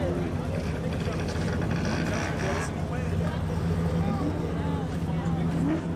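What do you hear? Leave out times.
A Humvee's diesel engine running with a steady low drone, with onlookers' voices calling out over it.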